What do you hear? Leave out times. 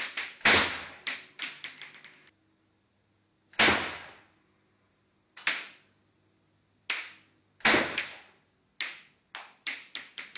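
WE Glock 33 Advance 6mm gas-blowback airsoft pistol firing dozens of sharp shots.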